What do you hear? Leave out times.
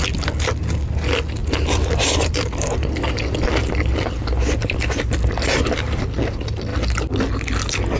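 Close-up mukbang eating sounds: irregular crunching bites and chewing of vegetables eaten by hand, with a few sharper crunches standing out among softer mouth sounds.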